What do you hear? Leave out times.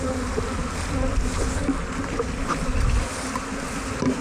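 Honeybees buzzing steadily in the air around an opened hive, from a colony that has been shaken out.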